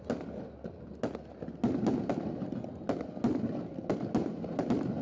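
Aerial fireworks shells bursting in quick, uneven succession: about a dozen sharp bangs, roughly two a second, over a continuous low rumble from the display.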